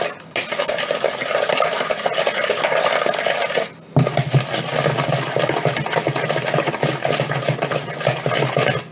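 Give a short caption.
Wooden spoon beating cake batter of margarine, sugar and eggs in a plastic mixing bowl: rapid scraping and tapping strokes against the bowl.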